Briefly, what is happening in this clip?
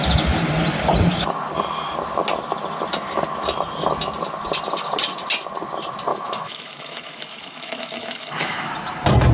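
Kitchen handling sounds at a camper van's galley: clinks, knocks and scrapes of a moka pot, pots and utensils at a steel sink and gas stove, in several short stretches that change abruptly.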